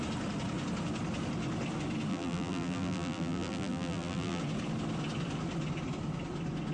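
Diesel engine of a BS6 Ashok Leyland dumper truck idling, loud and steady, with a fast, even clatter over its low running sound: the abnormal engine noise under investigation, which the mechanic says does not come from the injectors.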